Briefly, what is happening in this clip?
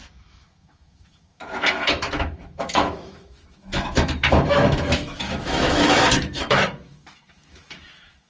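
Rubbing and scraping of a B&M floor shifter assembly being worked against the truck's floor pan during fitting.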